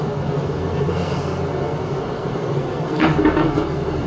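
A few quick clicks and knocks from small objects being handled on a desk: a cluster about three seconds in and one more near the end. They come as a small box is picked up beside the soldering iron. A steady low hum runs underneath.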